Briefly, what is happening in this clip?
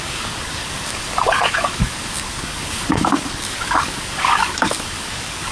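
Hands and bare feet splashing and squelching in shallow muddy water, in irregular bursts.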